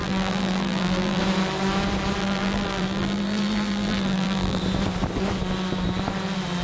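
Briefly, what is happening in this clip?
A multirotor drone's motors and propellers running.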